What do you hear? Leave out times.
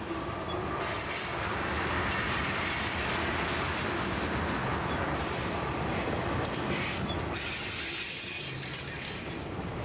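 Freight cars of a CSX train rolling past close by on curved track: loud, steady rumble and rattle of steel wheels on rails, with thin high wheel squeal coming and going.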